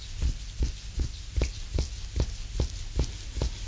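Reflexology foot massage: a thumb pressing and rubbing in strokes along the oiled sole of a bare foot, skin on skin, about two and a half strokes a second, each one a soft low thump with a faint click.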